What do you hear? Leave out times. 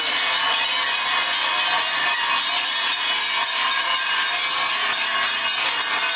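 Many cowbells clanging continuously and unevenly as a herd of cows walks along.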